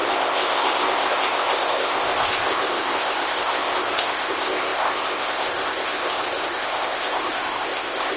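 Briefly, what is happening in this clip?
Steady rain falling: an even hiss of many drops, with scattered sharper drop ticks and no let-up.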